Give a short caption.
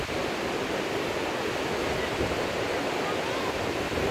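Surf breaking on a sandy beach: a steady, even wash of waves.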